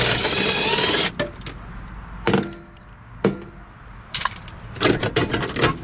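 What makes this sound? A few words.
power drill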